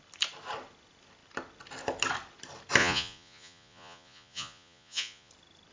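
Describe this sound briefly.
Metal spoon clicking and scraping against an open tin can while scooping out canned ham, in irregular sharp clinks with short scrapes between, mixed with close-up chewing.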